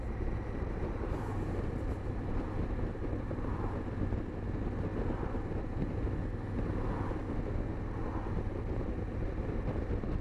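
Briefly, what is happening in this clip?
Motorcycle cruising at a steady road speed: a constant engine drone under heavy rushing noise from the wind, with no change in speed.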